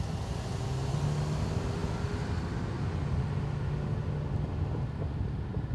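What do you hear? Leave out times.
Concrete mixer truck's diesel engine running steadily with a low hum.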